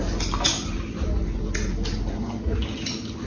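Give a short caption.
Eating sounds of boiled crawfish and corn on the cob: crawfish shells cracking and peeling by hand, with biting and chewing, heard as scattered short crackles and clicks.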